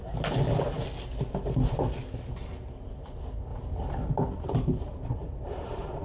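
Cardboard trading-card hobby box being handled and opened: a few knocks as the box is set down and moved, with rustling of its packaging in between.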